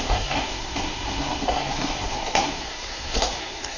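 Computer keyboard keys being typed, sharp irregular clicks a few a second, over a low steady hum.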